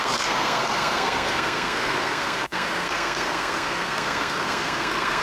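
Chopped onion and diced tomato sizzling in butter and oil in a hot frying pan: a steady frying hiss with small crackles.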